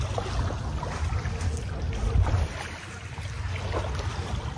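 Wind rumbling on the microphone with light lake water lapping at the shore, and a single thump about halfway through.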